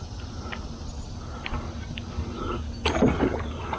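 Canoe being paddled: soft water and hull noise from the paddle, with a few faint ticks, then a louder knock about three seconds in, such as the paddle striking the canoe.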